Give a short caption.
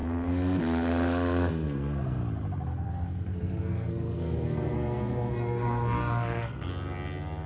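Racing motorcycle engines at high revs.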